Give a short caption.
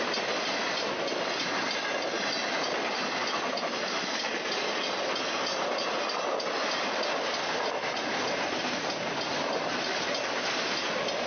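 A railroad crossing bell ringing in steady strokes.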